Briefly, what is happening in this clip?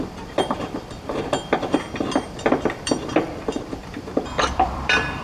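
Metal tow-bar fixing parts (bolts, washers and mounting brackets) clicking and clinking against the car's steel chassis rail as they are handled and fitted by hand. The sharp clicks come at irregular intervals, some in quick clusters.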